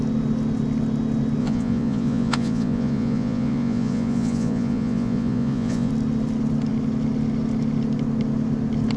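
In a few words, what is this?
hum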